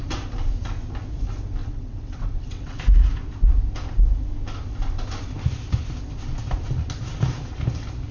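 Origami paper rustling and crinkling as hands fold and crease it, with three dull thumps between about two and a half and four seconds in.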